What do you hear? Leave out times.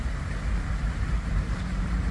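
Fountain jets splashing into a stone basin: a steady hiss of falling water, with a low rumble underneath.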